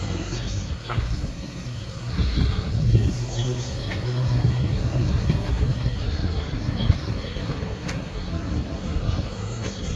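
Small birds chirping now and then over a steady low rumble.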